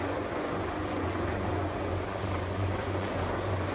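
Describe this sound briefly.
Search-and-rescue helicopter hovering close overhead, its rotor and turbine noise loud and steady throughout.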